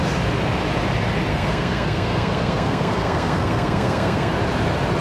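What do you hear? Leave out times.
Steady outdoor background rumble, even and unbroken.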